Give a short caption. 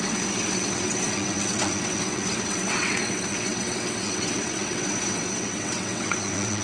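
Automatic flatbread making machine running: a steady motor hum from its conveyor drives with a constant high whine above it, and a few faint clicks.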